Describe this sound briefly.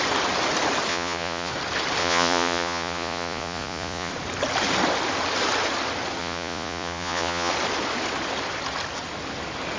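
Sea waves breaking and washing up a beach.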